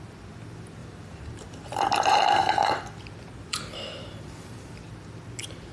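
A drink slurped through a straw from an iced glass mug: a loud, noisy gurgle lasting about a second, starting about one and a half seconds in, followed by a single sharp click.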